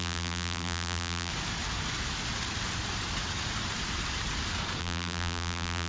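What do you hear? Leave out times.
Waterfall.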